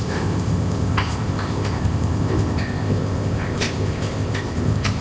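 Egg and food sizzling on a hot steel flat-top griddle, with several sharp clinks of a metal spatula and bowl against the plate.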